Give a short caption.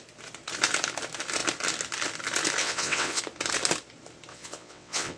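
A plastic mailer bag and the foil pouch inside it crinkling in uneven bursts as they are pulled open and handled.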